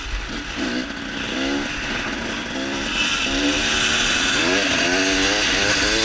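KTM dirt bike engine accelerating, its pitch climbing and dropping back several times as it shifts up through the gears, growing louder toward the end.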